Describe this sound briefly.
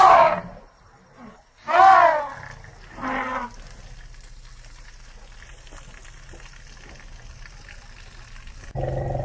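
African elephant trumpeting.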